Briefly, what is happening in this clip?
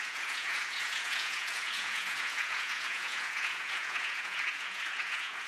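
Audience applauding.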